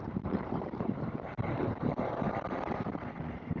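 Wind rushing over a helmet-mounted microphone, with the Triumph Tiger 800 XRX's three-cylinder engine running underneath at road speed.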